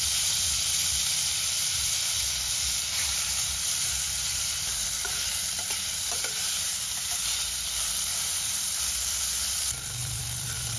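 Young velvet bean (kevanch) pods sizzling loudly as they fry in hot oil in a frying pan, turned now and then with a spatula. The sizzle eases slightly near the end, when a low hum comes in.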